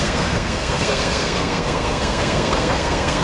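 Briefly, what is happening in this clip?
Freight cars of a long mixed freight train rolling past close by: steel wheels on the rails, a loud, steady rolling noise.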